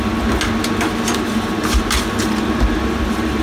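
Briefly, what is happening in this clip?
Clear plastic zippered cash-envelope pouches and paper bills being handled: scattered short crinkles and clicks.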